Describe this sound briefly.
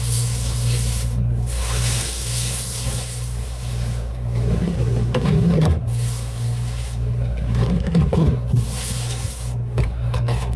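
Hands rubbing and scraping cleaning powder on a sponge, with a few louder knocks of handling, over a steady low hum.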